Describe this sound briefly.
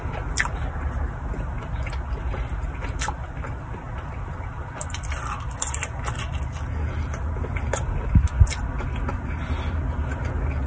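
A person chewing a mouthful of pepperoni pizza: faint wet smacking and small clicks.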